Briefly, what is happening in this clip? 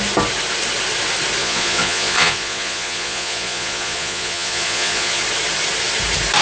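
Chicken pieces frying in hot oil in a dark frying pan with a steady sizzle, stirred with a spatula.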